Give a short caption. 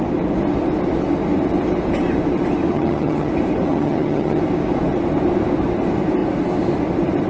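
Steady drone inside the cabin of a Boeing 737-800 taxiing on the ground, its CFM56-7B engines at idle.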